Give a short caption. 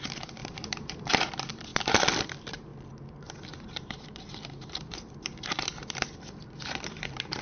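A foil trading-card pack crinkling and tearing as gloved hands rip it open.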